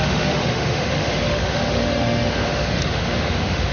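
Steady low rumble and hum of a running engine, with a single brief click about three seconds in.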